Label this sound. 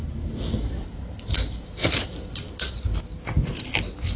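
tongs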